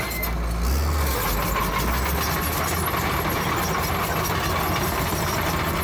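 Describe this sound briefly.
Bulldozer's diesel engine running steadily under work.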